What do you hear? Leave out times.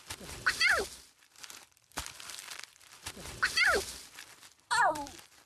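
Young lion cubs giving three short, high calls, each falling in pitch, over rustling.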